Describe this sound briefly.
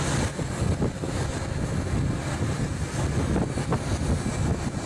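Loud, steady engine rumble with a low hum under wind rush on the microphone, heard at sea aboard a ship.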